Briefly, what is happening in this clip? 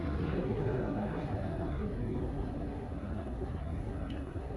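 Jet engines of a twin-engine Airbus A321 at takeoff power.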